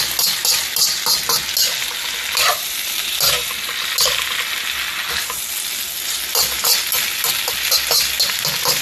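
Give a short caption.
Vegetables sizzling in a hot wok while a slotted metal spatula stirs them, scraping and clinking against the pan.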